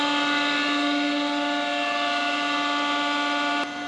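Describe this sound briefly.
Steady, pitched whine of a heavy CNC lathe's hydraulic power unit running, its electric pump motors humming.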